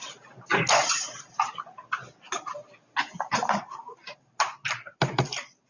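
Scattered soft rustles, clicks and brief faint murmurs in a quiet meeting room, from papers and people moving about at the dais, with a short sound about half a second in and another near the end.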